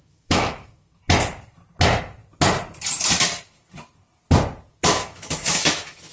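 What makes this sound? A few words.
hammer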